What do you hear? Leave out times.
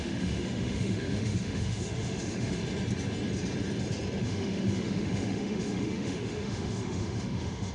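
Freight train wagons rolling past close by, a steady heavy rumble of wheels on the rails.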